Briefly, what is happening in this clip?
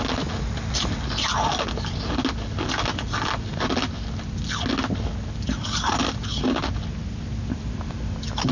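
Close-up crunching of packed crushed ice being bitten and chewed, in irregular clusters of crisp cracks, along with crumbling as fingers break pieces off the ice blocks.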